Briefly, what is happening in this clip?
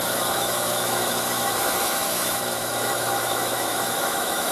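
Old bench buffer's electric motor running steadily with a hum and whirr, its buffing wheel spinning while a small nickel-plated screw is held against it for polishing.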